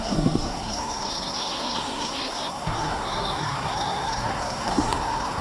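Countryside ambience: a high, evenly pulsing trill runs throughout, with a short run of rapid high chirps about a second in. There are a few low rumbles near the start.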